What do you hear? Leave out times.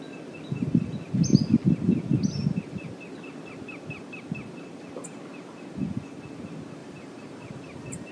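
Steady rush of a flowing river.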